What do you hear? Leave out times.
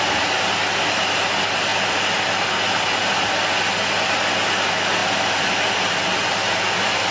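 Henry cylinder vacuum cleaner running steadily: a constant rushing motor noise with a high-pitched whine.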